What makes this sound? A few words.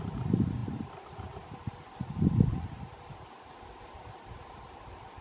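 crow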